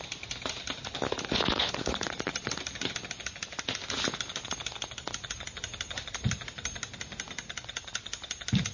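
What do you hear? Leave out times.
Small Stirling engine tank model running and driving itself along, its flywheel, linkage and tracks making a rapid, even clatter of fine clicks, with a few louder knocks.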